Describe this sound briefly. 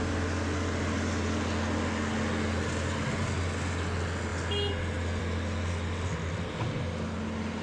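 Bobcat S530 skid-steer loader's diesel engine running steadily close by.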